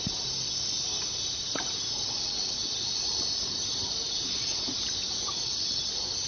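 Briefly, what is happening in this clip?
Night chorus of frogs, a steady high-pitched trilling.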